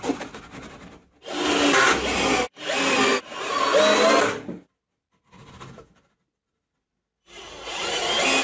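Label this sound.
cordless drill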